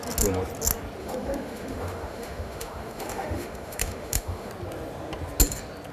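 Poker chips being handled at the table, giving scattered light clicks over a low room hush, with the sharpest click near the end.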